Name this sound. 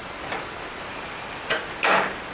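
computer case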